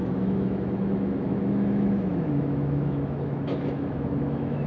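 A steady engine hum that drops to a lower pitch a little under halfway through, as if the motor slows.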